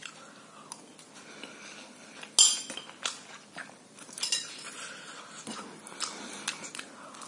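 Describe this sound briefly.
Close-miked eating: a person chewing and slurping instant noodles, with scattered clinks of a spoon or fork on a plate.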